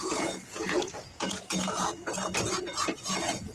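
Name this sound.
stirring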